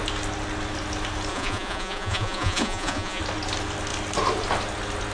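Spring rolls (chả giò) frying in hot oil in a frying pan: a steady sizzle with scattered small pops and crackles.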